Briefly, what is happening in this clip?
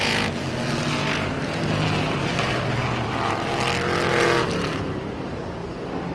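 A field of classic-bodied dirt-track race cars running laps, their engines rising and falling in pitch as they pass.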